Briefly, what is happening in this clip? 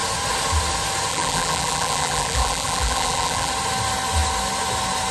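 Deerma NU05 portable electric juicer's small motor running steadily with a high whine, spinning its blade through mango juice.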